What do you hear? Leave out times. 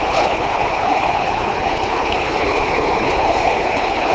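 Steady rush of the Chattahoochee River running over shallow rocky riffles.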